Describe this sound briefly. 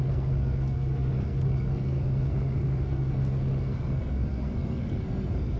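Steady running noise heard from inside a moving vehicle.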